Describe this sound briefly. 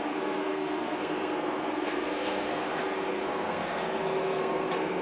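Hütter freight elevator from 1951 travelling in its shaft: the drive running with a steady hum of several tones, with a few sharp clicks along the way.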